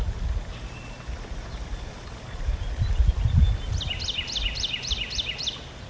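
A bird calling in a quick series of about seven descending chirps, roughly three a second, starting about three and a half seconds in, over a low rumble like wind or running water.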